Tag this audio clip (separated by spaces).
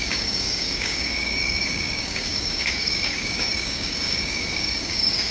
aftertherain Bijagua Costa crikets night Rica Tenorio